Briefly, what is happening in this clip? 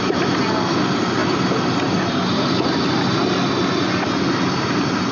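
A large commercial building burning fully involved: a steady, loud noise from the fire with no separate events, over the steady hum of fire apparatus engines running.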